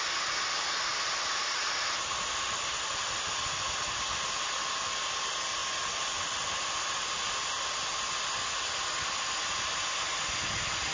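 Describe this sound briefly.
Electric grinder fitted with a homemade paper cutting disc, running at speed and grinding into a Xiaomi (Mi) smartphone's plastic and metal body: a loud, steady, hissing grind with a thin motor whine, its tone changing a few times.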